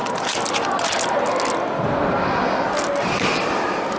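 Playing cards being handled by hand: a few sharp card snaps, four in quick succession and then two more spaced well apart, over a steady low hiss.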